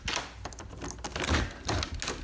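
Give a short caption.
A house's exterior door being unlocked and opened by hand.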